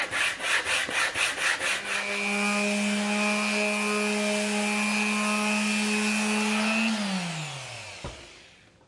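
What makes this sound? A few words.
orbital sander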